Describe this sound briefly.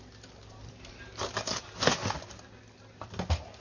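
Rummaging in a packed freezer: plastic bags of frozen food and a cardboard frozen-pizza box being shifted and pulled out.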